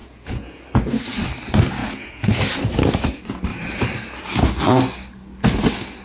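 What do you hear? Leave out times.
Cardboard shoe box being handled and opened: irregular knocks, scrapes and slides of the box and lid.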